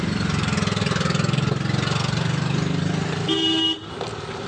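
A motor vehicle engine running steadily close by, then a short horn toot about three and a half seconds in, after which the engine sound falls away.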